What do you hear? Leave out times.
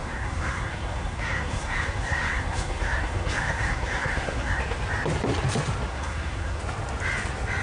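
Crows cawing in runs of short calls.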